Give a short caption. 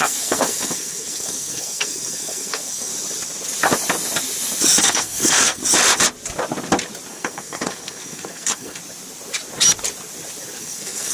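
An aluminum car-body panel being riveted to a steel frame: short bursts of hiss from the rivet gun and sharp clicks and clinks of metal being handled, at irregular intervals.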